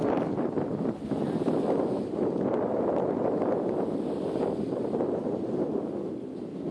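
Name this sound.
wind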